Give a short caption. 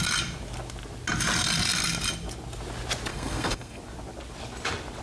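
Handling noises: a knock.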